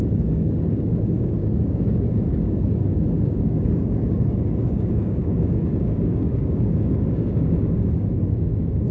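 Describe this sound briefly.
Jet airliner cabin noise during the climb after takeoff: steady, loud, deep engine and rushing-air noise that holds even throughout.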